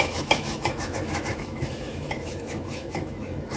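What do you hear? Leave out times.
A knife sawing back and forth through a pan-browned tortilla burrito on a plate: a soft scraping rasp with light clicks.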